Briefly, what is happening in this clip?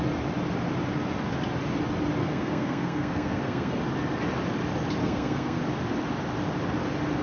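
Steady diesel engine drone of a mobile crane lifting a loaded skip container, with a low hum.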